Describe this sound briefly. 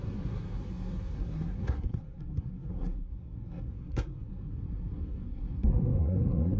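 Aircraft noise from an RAF Voyager tanker.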